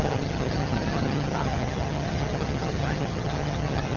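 Busy city street ambience: a steady low rumble of traffic under the indistinct chatter of people nearby.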